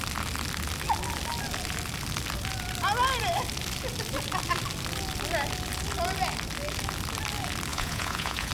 Pedestrian Mall Fountain, Iowa City
water, fountain, children, laughter